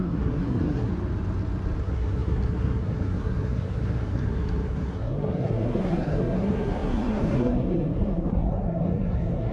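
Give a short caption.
Ford Mustang engine driving at highway speed.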